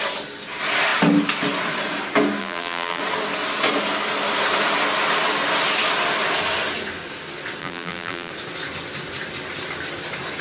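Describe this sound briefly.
Water from a hand-held shower head spraying over the plastic base of a disassembled inkjet printer in a bathtub: a steady rushing hiss with a few short knocks.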